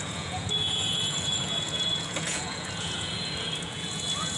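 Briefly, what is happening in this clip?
Paneer momos sizzling as they fry in butter in a flat pan.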